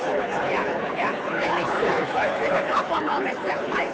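Speech only: people talking close to the microphone over the chatter of a crowd.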